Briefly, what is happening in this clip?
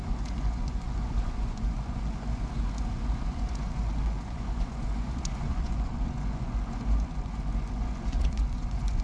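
Steady low rumble of riding a Peugeot UJ-10 ten-speed bicycle on the road: tyre and wind noise.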